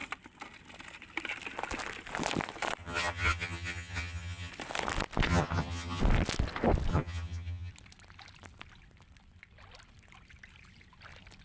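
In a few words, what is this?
water splashing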